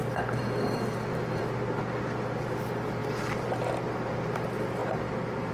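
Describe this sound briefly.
A few faint, soft clicks and scrapes of a spatula against a glass bowl and a piping bag as macaron batter is spooned into the bag, over a low steady hum.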